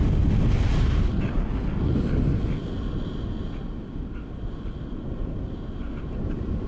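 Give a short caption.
Wind rushing over the camera microphone in flight under a tandem paraglider.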